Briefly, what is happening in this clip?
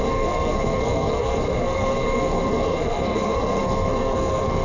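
Electric pottery wheel running at a steady speed: a constant motor whine over a soft hiss, unchanging throughout.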